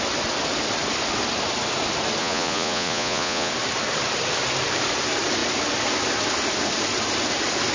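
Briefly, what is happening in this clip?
Small mountain waterfall pouring over a rock wall and splashing into a shallow pool: a steady, even rush of falling water.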